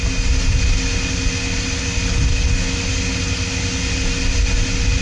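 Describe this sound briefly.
Small electric pressure washer running steadily while spraying, its motor and pump giving a constant hum with a thin steady whine over a hiss.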